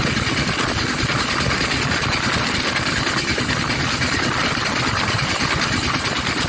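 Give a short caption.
Kamrup Express passenger train running at speed, heard from a moving coach: a steady rumble and rush of wheels on rail.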